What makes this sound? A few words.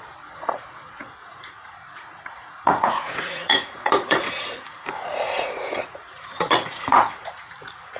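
chopsticks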